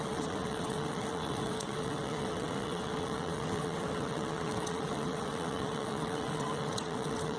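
Steady machine hum with one constant mid-pitched tone running unchanged throughout, with a few faint clicks.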